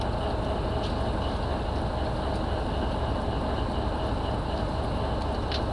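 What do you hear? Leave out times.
Fishing boat's engine running steadily, a low even rumble with a faint hum on top.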